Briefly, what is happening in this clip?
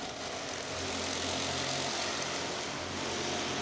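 Several racing kart engines running hard as the karts lap and pass, their pitch rising and falling as the drivers lift and accelerate through the corners.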